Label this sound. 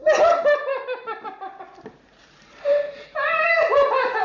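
child voice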